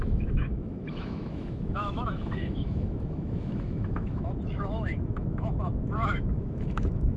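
Wind buffeting the microphone on open water, a steady low rumble, with a few brief faint voice calls over it.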